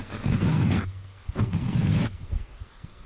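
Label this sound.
microphone windscreen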